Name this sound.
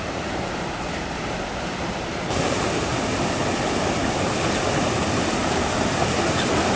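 paddle wheel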